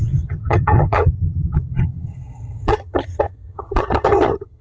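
Metal clanks and scrapes as the cover of a custom clutch housing is worked off an electric motor's flywheel and clutch, with a low rumble for the first two seconds.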